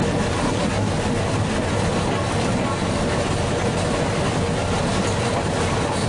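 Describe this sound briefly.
Narrow-gauge railway carriage running along the track, heard from inside: steady running noise with a continuous hum.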